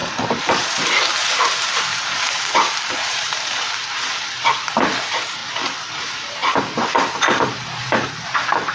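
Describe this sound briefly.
Wooden spatula stirring and scraping onions, green chillies and spice powders in a hot oiled kadhai over a steady sizzle, the masala frying.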